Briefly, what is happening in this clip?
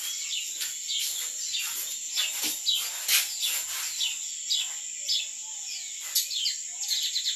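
Pool balls clicking on the table as cue shots are played.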